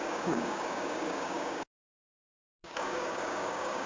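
Steady hiss of room tone and microphone noise, with a brief murmured vocal sound about half a second in. Just before the middle the sound cuts out to total silence for about a second at an edit between clips, then the hiss resumes.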